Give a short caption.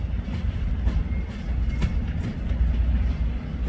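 DR1AC diesel multiple unit passing close by: a low rumble of the approaching train.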